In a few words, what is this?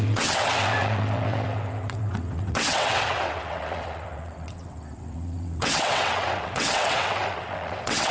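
rifle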